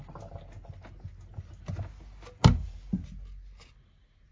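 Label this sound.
draining water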